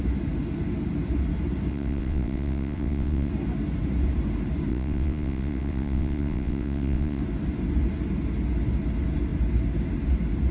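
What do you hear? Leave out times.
Steady low rumble of cabin noise inside a Boeing 737-800 airliner, even throughout with no sudden sounds.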